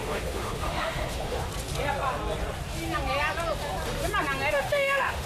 Shilin, Taipei - Traditional markets
walking in the Traditional markets, Rode NT4+Zoom H4n